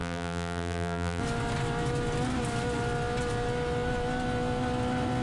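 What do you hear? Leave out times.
Rally car engine at high revs, heard from inside the cockpit. It holds a near-steady pitch for long stretches.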